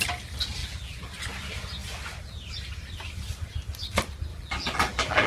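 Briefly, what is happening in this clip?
Small birds chirping on and off over a low steady rumble, with a few sharp clicks of a knife cutting fresh herbs on a wooden board.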